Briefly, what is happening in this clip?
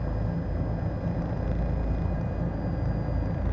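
Bell 407GXi single-turbine helicopter in a low hover, moving sideways. The main rotor makes a heavy, steady low drone, and thin steady turbine and gearbox whines sit above it.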